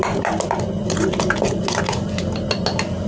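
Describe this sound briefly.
Metal spoon clinking and scraping against a stainless steel bowl in quick, irregular strokes while stirring a runny egg mixture.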